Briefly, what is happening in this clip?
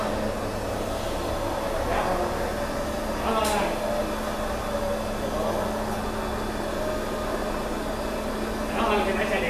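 HiClean HC50B walk-behind scrubber-dryer running, its brush and vacuum suction motors giving a steady hum with a constant low tone as it scrubs and squeegees the floor dry.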